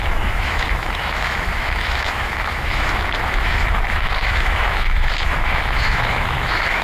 Valparaíso, Chile - Pond with clams
Valparaíso, Valparaíso Region, Chile, 29 November 2013, 11:00